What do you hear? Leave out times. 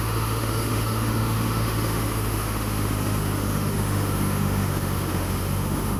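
Massey Ferguson 240 tractor's three-cylinder diesel engine running steadily under load as it pulls a heavily loaded sugarcane trolley over a rough dirt road.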